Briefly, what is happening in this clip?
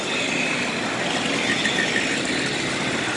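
A stream of Simson mopeds and scooters riding past, their small two-stroke single-cylinder engines buzzing together in a continuous blend, individual pitches rising and falling as each machine goes by.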